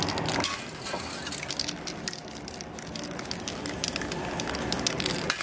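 Aerosol spray paint cans hissing as paint is sprayed in spurts, with many small sharp clicks and crackles over the hiss.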